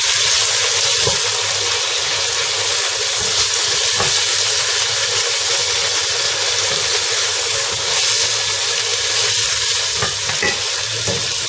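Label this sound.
frying food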